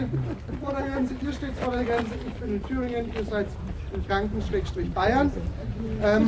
moedlareuth - deutsch-deutsches museum
Produktion: Deutschlandradio Kultur/Norddeutscher Rundfunk 2009